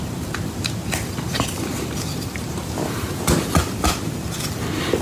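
Light plastic clicks and taps from a rigid top loader being handled, a trading card slid into it with gloved hands: a few faint ticks early, then three sharper clicks in quick succession about three and a half seconds in and one more near the end.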